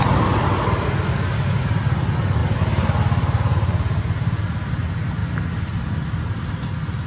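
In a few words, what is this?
background noise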